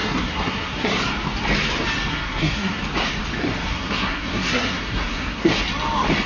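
Pakistan Railways passenger coaches of the Jaffar Express rolling slowly past as the train arrives. The wheels clack over the rail joints in a steady run of knocks, about two a second, over a constant rumble.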